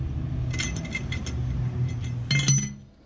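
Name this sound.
floor jack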